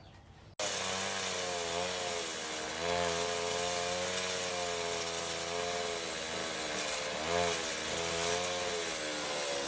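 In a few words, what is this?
chainsaw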